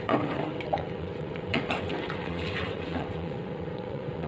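Steel ladle stirring milk in a steel pot, knocking against the pot's side a few times in the first two seconds, then only a steady background hum.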